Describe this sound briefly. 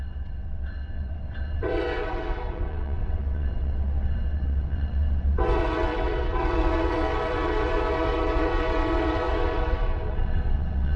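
Freight train rolling by, loaded coal hopper cars rumbling on the rails.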